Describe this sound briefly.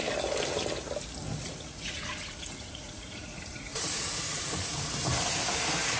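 Tap water running into a plastic bowl as raw chicken pieces are rinsed by hand in a stainless-steel sink.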